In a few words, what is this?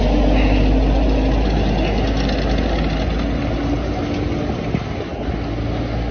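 tractor engine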